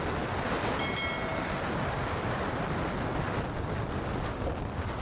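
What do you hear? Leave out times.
Steady wind rush on the microphone of a camera on a moving motorcycle, mixed with the motorcycle's running and road noise.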